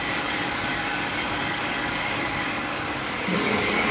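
A small welding positioner's electric motor and worm gearbox running steadily, with a faint high whine over an even mechanical noise. A lower hum joins about three and a half seconds in.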